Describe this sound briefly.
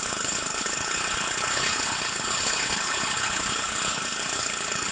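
Boyer No. 1 pneumatic hammer running steadily without a break, rapidly hammering a plain-ended beading tool that folds a boiler tube end down onto the tube plate: the finishing stage of beading over the tube.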